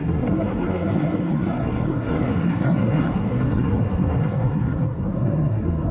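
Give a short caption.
Twin-engine jet airliner climbing out after takeoff: a loud, steady rumble of its engines, with a faint whine that slowly falls in pitch.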